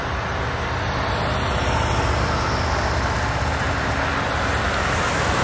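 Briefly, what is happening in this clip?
Motorcade of police cars and SUVs driving past on a city street: a steady rumble of engines and tyre noise.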